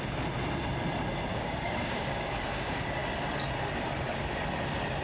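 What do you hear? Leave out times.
Freight train of flat wagons rolling past close by.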